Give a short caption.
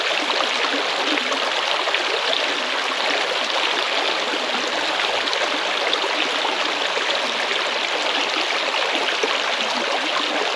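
Flowing water rushing steadily and evenly.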